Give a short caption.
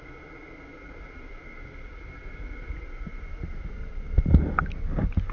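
Underwater in an aerated seaweed tank: bubbling water with a faint steady hum.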